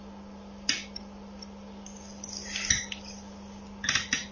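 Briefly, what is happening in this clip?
Small sharp clicks and a brief rustle of oscilloscope probe tips and a clip lead being hooked onto a circuit board's pins.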